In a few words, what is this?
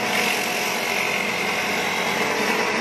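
drill press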